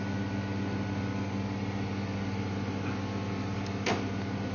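A steady mechanical hum with a low, even pitch, and a single sharp click about four seconds in.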